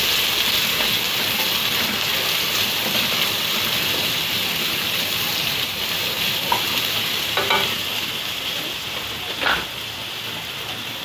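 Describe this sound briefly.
Chopped onions and garlic sizzling in hot olive oil in a nonstick kadai while a spatula stirs them.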